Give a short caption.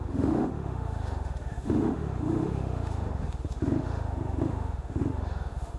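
Honda Monkey 125's single-cylinder four-stroke engine given repeated short bursts of throttle while the bike is worked through logs and brush.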